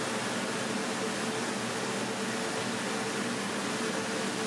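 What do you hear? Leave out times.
Steady mechanical hum and rush of commercial kitchen ventilation fans, unchanging throughout, with a few faint clicks.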